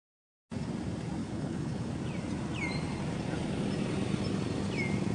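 Steady outdoor ambience with a low rumble, cut to silence for about half a second near the start. A bird gives a few short chirps that sweep down in pitch, twice in the middle and once near the end.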